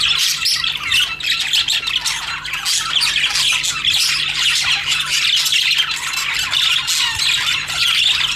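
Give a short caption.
Cockatiels chirping and squawking in a rapid, nearly unbroken stream of short high calls.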